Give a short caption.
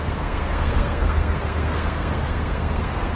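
Wind buffeting the microphone in uneven gusts with a low rumble, over the steady wash of sea waves on a rocky lava shore.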